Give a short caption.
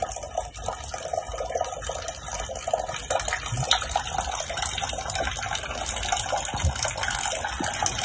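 Water trickling from a stone fountain's spout into its basin: a steady, fairly faint splashing with small drips.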